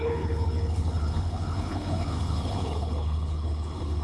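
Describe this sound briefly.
WDP4D diesel-electric locomotive.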